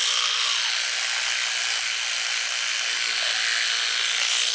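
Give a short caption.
A small electric bathroom appliance's motor running steadily, a constant whirring hiss with a steady whine.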